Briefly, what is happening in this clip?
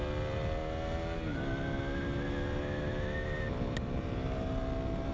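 KTM Duke motorcycle's single-cylinder engine pulling hard at speed with wind rush on the microphone.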